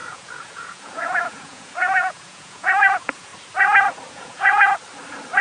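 Recorded common quail calls of the kind played as a lure to bring quail into a net. A few faint soft notes come first, then six short wavering calls about one a second, growing louder over the first few, with a sharp click just after the third.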